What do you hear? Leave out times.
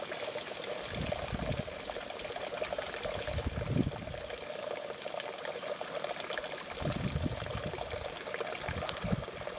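Water trickling steadily into an animal trough, with low gusts of wind on the microphone now and then.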